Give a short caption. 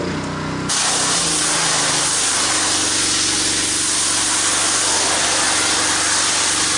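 Pressure washer spraying water from a wand with a white 40-degree tip onto concrete, a loud steady hiss with the pressure washer's engine running underneath.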